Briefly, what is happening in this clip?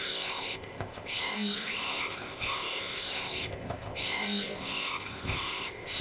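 Abrasive scraping work on a steel blade blank.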